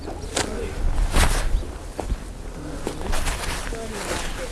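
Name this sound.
footsteps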